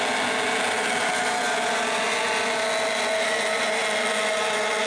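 Several AX-class stock outboard racing hydroplanes running at full throttle together, a loud, steady, many-pitched engine whine, one pitch rising a little midway as the boats pass.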